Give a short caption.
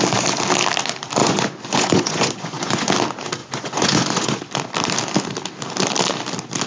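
A deflated gold foil balloon crinkled and crumpled between the fingers: a dense, irregular crackling that never stops.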